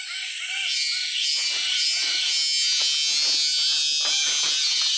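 Tropical bamboo-forest wildlife chorus: a dense, high, ringing insect chorus swells up about half a second in, over short repeated chirping calls lower down.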